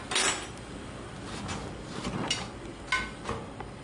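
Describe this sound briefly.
Metal cookware clinking and clattering on a gas stove: a tawa and metal tongs knock against the burner grate while a naan is turned over the flame.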